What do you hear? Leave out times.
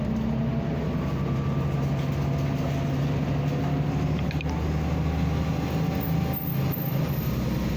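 Mercedes-Benz O405N2 city bus heard from inside the cabin, its OM447hLA straight-six diesel pulling under way.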